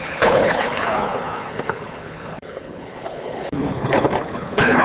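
Skateboard tricks on concrete: a loud slam of the board landing about half a second in, wheels rolling on concrete, and a loud harsh grind or scrape near the end.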